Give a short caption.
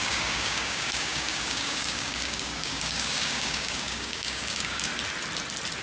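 Heavy wet snow falling on a city street, a steady patter of wet flakes and drips on surfaces with the hiss of traffic on wet roads.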